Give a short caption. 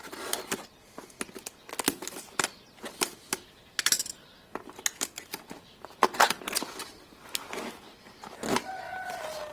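Cardboard camera box and its inner packaging being opened and handled: a run of clicks, taps and crinkly rustles of cardboard and plastic wrap.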